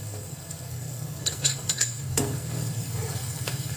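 Sliced onions and garlic frying in oil in an aluminium kadai with a steady sizzle, as green chillies and curry leaves go in and a slotted metal spatula stirs them. A few sharp knocks of the spatula against the pan about halfway through are the loudest sounds.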